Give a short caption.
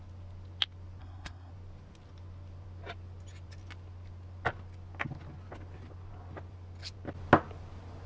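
Scattered light clicks and taps of a brass steering knuckle and small parts being handled and fitted to an RC crawler's front axle.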